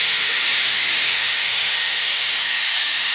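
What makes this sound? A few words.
power tool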